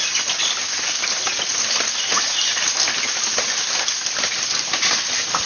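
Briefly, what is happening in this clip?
Rain falling on a koi pond's water: a steady patter of many small drops hitting the surface.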